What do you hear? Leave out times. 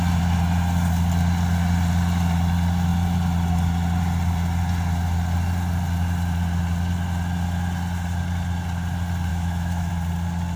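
Kubota DC70 combine harvester's diesel engine running hard while it cuts rice, a steady low drone that slowly fades as the machine moves away.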